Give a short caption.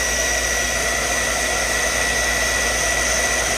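Handheld hot-air dryer running steadily with a thin high whine, blowing on wet watercolour paint to dry it.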